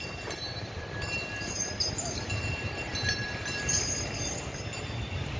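Metal chains on walking elephants' legs clinking irregularly, over a steady low rumble of street traffic.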